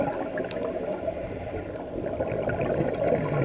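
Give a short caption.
Scuba diver breathing through a regulator underwater.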